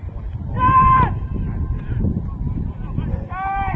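Men shouting during a football match: a loud, drawn-out call about a second in and another near the end that falls in pitch, over a steady low rumble.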